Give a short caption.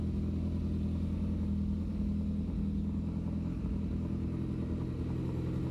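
2008 Kawasaki ZX-14's inline-four engine idling steadily through a full Muzzy exhaust system.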